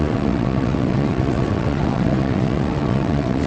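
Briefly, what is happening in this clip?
Steady low rumble and hum of rail-station background noise, with no distinct events.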